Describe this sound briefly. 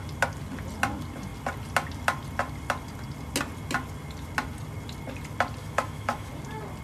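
Papaya fritters (ukoy) frying in hot oil.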